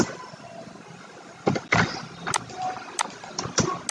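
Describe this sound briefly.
Computer keyboard keys and mouse buttons being tapped: scattered single clicks.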